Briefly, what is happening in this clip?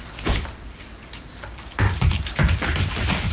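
Boston terrier puppy scampering and playing on foam floor mats.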